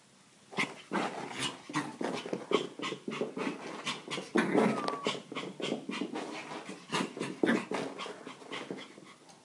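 Maltese dog panting hard and snuffling close to the microphone, in a fast, irregular run of breaths with a few brief pitched grunts. It starts about half a second in, and the panting comes from excited zoomies play.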